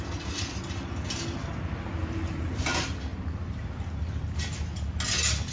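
Soup boiling hard in a pot over a wood fire in a clay stove: a steady low rumble with a few short crackles, the loudest about five seconds in.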